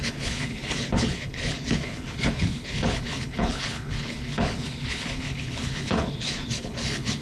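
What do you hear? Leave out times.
Black plastic washing-machine drain-pump housing handled and knocked against a bench while being wiped out with paper towel: scattered sharp clicks and knocks, with rubbing and rustling of the paper towel, over a steady low hum.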